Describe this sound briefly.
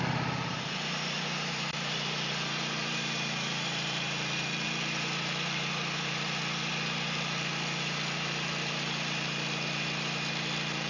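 Portable sawmill's engine running steadily.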